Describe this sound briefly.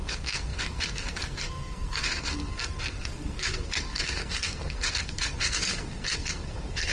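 GAN 460 M 4x4 speedcube being turned fast in a timed solve.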